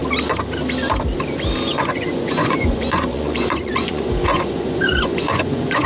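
A cordless drill boring holes through a plastic planter box, run in short bursts about every half second to second, with short high squeaks between the bursts.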